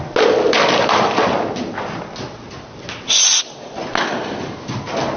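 A young mare moving loose in an indoor arena: soft hoofbeats in the dirt footing, two sharp cracks about half a second in and about four seconds in, and a short loud hiss a little after three seconds.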